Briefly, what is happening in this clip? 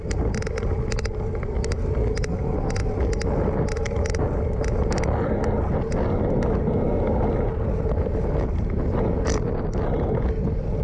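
Riding noise picked up by a camera mounted on a moving bicycle: wind rushing over the microphone and a steady tyre rumble.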